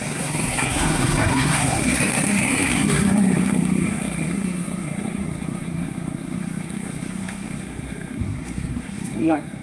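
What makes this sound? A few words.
road traffic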